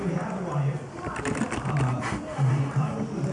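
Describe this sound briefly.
Muffled talk-radio speech from an AM broadcast playing in a small room, with irregular computer keyboard typing clicks over it.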